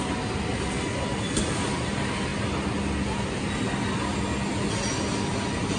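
SMYM-1825R1BP CNC router running with a steady mechanical hum and drone, with one sharp click about one and a half seconds in.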